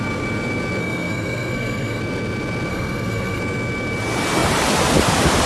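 Steady low rumble of a helicopter with a faint high whine, heard from inside the aircraft. About four seconds in it switches to a louder rush from a muddy landslide torrent, with wind on the microphone.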